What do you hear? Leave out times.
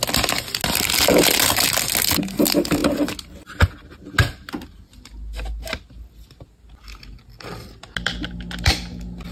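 Clear cellophane shrink-wrap being torn and crinkled off a plastic CD jewel case, in bursts.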